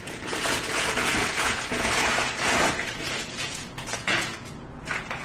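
Plastic bubble mailer crinkling and rustling as it is torn open by hand, then a few sharp crackles as the contents in a clear plastic clamshell are pulled out.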